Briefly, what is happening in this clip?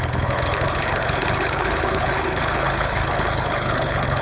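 Classen SC-18 sod cutter's small gasoline engine running steadily under load as the machine is pushed through turf, with a fast, even rattle from the cutting drive.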